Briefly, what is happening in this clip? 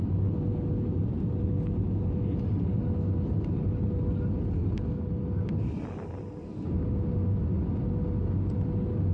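Jet airliner's engines and airflow heard inside the passenger cabin during the landing approach.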